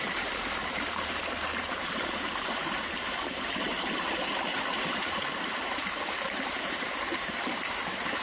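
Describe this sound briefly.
Fountain jets splashing down into a shallow stone basin, with water spilling over the stone edge.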